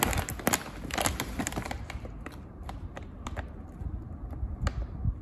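Plastic snack bag crinkling and crackling as it is handled and turned over in the hand. The crackles come thick for about two seconds, then thin out to scattered clicks.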